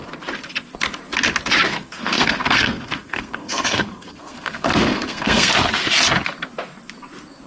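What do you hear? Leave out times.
Papers and loose objects being rustled and handled in irregular bursts.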